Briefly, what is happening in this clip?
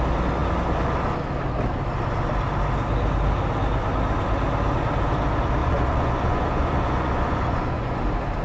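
Semi truck's diesel engine running and road noise, heard from inside the cab while driving slowly.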